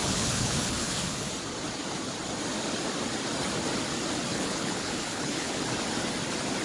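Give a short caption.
Heavy flow of water rushing and churning down a concrete dam spillway chute.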